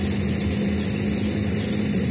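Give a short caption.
A motor engine running steadily over a steady hiss.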